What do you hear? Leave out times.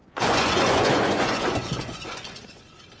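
Loud crashes and clatter of metal on an old car.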